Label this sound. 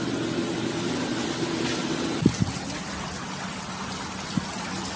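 fountain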